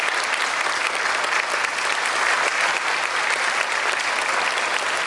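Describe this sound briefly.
Audience applauding, steady clapping throughout.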